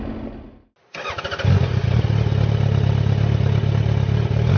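A 2001 Yamaha FZ1's 1,000 cc inline-four engine running steadily under way, its low even engine note over a steady rushing noise. The sound drops out briefly about a second in, then comes back loud, with a short rise in pitch near the end.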